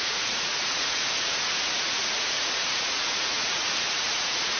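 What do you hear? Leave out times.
Loud static hiss of an analog FPV video feed that has lost its signal.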